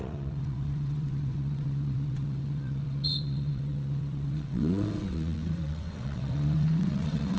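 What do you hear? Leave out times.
Lamborghini supercar engines, among them a Huracán and a Gallardo V10, revving and accelerating hard. The engine pitch climbs again and again.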